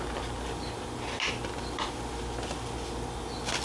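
Two sharp light taps about half a second apart, with a fainter one near the end, made while a paper bag is handled over a low steady hum of room tone.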